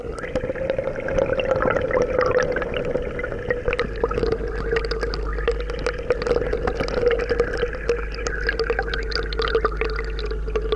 Minnehaha Avenue, Takapuna, Auckland, New Zealand - Outflow of Lake Pupuke, contact mic
Contact microphone immersed in the outflow among lava field